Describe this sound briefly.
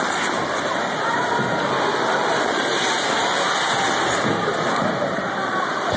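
Steady din of an indoor ice rink full of skaters: many indistinct voices mixed with the scrape of skate blades on the ice, blurred into a continuous wash of noise.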